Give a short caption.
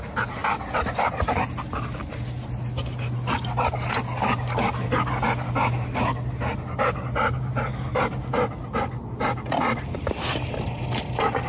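Golden retriever panting hard up close in a quick, even rhythm, out of breath from running after a ball.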